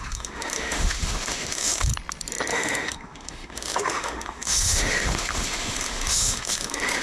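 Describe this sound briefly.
Spinning reel being cranked in spurts with pauses while a hooked striped bass is reeled in toward the bank.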